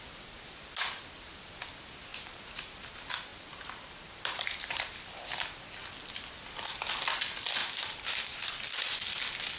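Plastic shrink-wrap on a Blu-ray case being picked at and torn off by hand. There is a sharp snap about a second in and a few scattered clicks, then crinkling that grows denser and louder toward the end.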